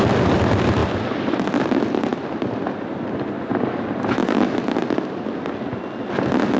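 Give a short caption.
Aerial fireworks going off in dense, overlapping volleys of bangs and crackle. The heaviest barrage.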